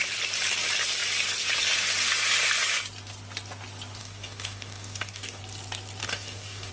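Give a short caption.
Fish frying in a wok of hot oil.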